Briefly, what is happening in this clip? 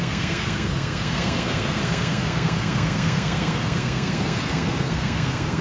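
Steady rushing outdoor background noise with a low rumble underneath, even throughout.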